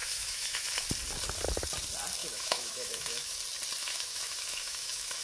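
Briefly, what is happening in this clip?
Whole papio (juvenile trevally) pan-frying in hot oil: a steady sizzle, with a few sharp clicks scattered through it.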